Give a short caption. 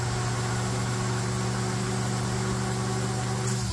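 Chrysler Industrial V8 in a Bombardier snowcoach, fed by a Holley Sniper EFI, running steadily at a raised idle.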